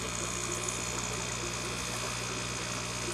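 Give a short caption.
Steady low electrical hum of running aquarium equipment.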